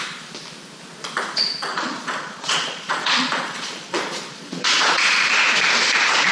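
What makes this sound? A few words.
table tennis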